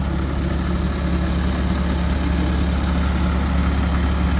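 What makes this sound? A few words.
diesel engine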